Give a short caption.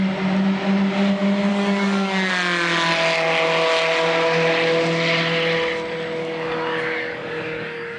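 Ferrari sports car's engine passing at speed.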